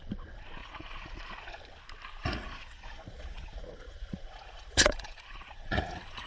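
Water sloshing and splashing over a steady low rumble, broken by three sharp knocks, the loudest a little past the middle.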